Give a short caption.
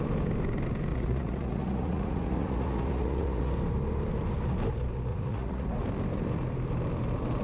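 Sodi RT8 rental go-kart's petrol engine running hard, its pitch rising and falling as the revs change through the corners. It is heard up close from a camera mounted on the kart itself.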